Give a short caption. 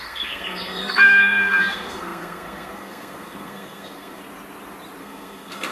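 Railway level-crossing barriers lifting.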